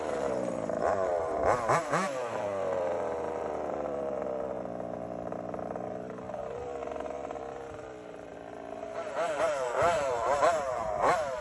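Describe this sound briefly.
Small two-stroke 35cc gas engine of a 1/5-scale RC car (a Taylor RC 35cc in an MCD XS5 Max) revving hard close by, its pitch rising and falling fast.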